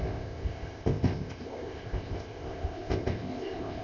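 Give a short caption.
Hankyu Takarazuka Line train running between stations, heard inside the car: a low rumble with sharp clicks and knocks from the wheels and running gear.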